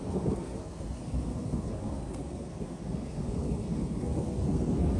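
Thunder rumbling from an approaching thunderstorm, swelling louder near the end, with rain falling.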